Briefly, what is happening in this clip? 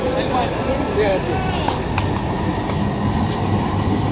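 Tennis balls struck by rackets in doubles play.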